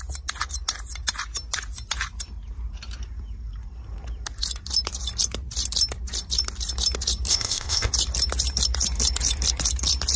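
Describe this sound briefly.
Straight razor blade being honed on a small handheld whetstone.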